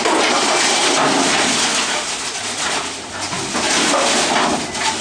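Bare Volkswagen split-window Kombi body shell being rolled over on a rotisserie: a loud, irregular clattering and scraping of sheet metal and the rotisserie frame. It is loudest just after the start, about a second in, and again around four seconds.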